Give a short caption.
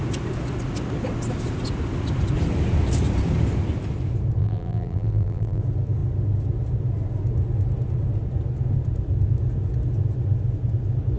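Steady low rumble of a vehicle running.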